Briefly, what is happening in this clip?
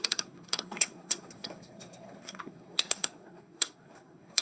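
Wooden mallet striking a wood chisel as it chops notches into a wooden chair part: sharp knocks that come in quick clusters of a few blows, with short pauses between.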